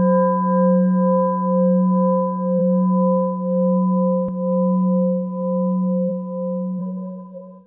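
Singing bowl ringing out after a single strike, with a steady low hum and a wobble about twice a second, fading slowly and cut off just before the end.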